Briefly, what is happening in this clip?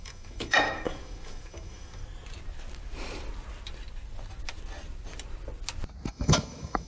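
Socket ratchet clicking in short runs while loosening the hold-down bolt of a transmission speed sensor, with several sharp clinks of metal tools against the housing.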